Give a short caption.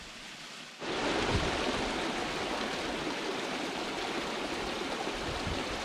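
Mountain stream rushing over rock slabs at the lip of a waterfall, a steady rush of water.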